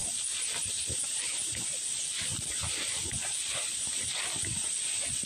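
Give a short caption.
Steady high-pitched chorus of insects in the grass, with scattered soft footsteps on grass.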